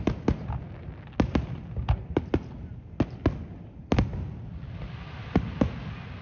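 Aerial fireworks display: a quick, irregular run of shell bursts and bangs, the loudest about four seconds in. A steady hiss sits behind the last few bangs near the end.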